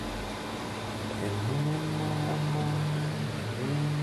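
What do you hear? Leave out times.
Steady whooshing rush of a Cooler Master HAF X gaming PC's many case fans, including its 200 mm front and top fans. A low pitched hum comes and goes over it.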